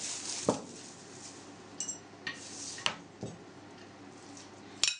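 A metal spoon stirring chopped raw meat-and-onion filling in a bowl, knocking and clinking against the bowl about six times, a few of the knocks ringing briefly like metal.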